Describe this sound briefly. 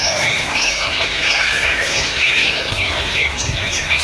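Many small birds chirping and calling together.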